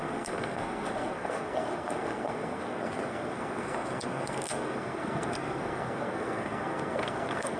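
Steady rush of the LED lamp's heatsink cooling fan, with scattered light clicks and taps as fingers press a label onto the 3D-printed plastic shell beside a toggle switch.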